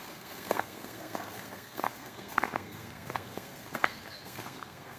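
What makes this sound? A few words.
footsteps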